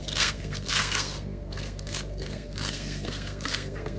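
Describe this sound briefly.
Tissue paper being torn away from a line of machine stitching, ripping along the needle perforations in short, irregular tears with some crinkling of the paper.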